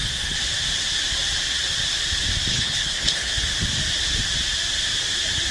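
Steady, unbroken high-pitched insect chorus over a low, uneven outdoor rumble.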